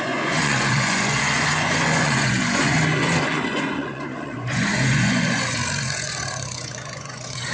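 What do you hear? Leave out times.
Diesel engines of a JCB 3DX backhoe loader and an old Mahindra 475 DI tractor running, repeatedly revving up and settling back, with several abrupt breaks in the sound.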